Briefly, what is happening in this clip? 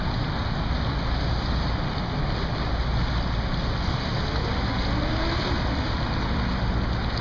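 Wind buffeting the microphone over a steady low rumble from a small boat and the water around it.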